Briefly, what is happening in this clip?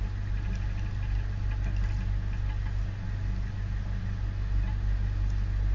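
Military vehicle's engine idling, heard as a steady low hum through the vehicle's roof.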